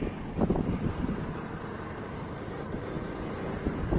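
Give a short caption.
Wind rushing over the microphone of a moving motorcycle, with the bike's engine running underneath.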